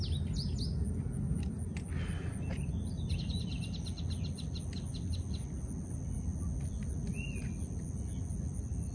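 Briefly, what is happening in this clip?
Songbirds singing in several short bouts of chirps and trills. Under them runs a steady high insect drone and a steady low rumble.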